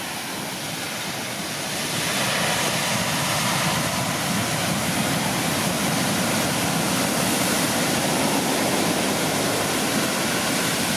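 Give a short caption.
Heavy storm-swell shore break.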